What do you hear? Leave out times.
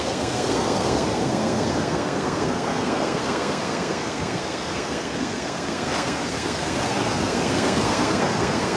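Gulf of Mexico surf breaking on a sandy beach.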